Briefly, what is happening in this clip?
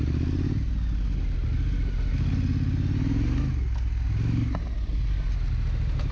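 2019 Triumph Scrambler's parallel-twin engine running as the motorcycle is ridden over a rough dirt trail.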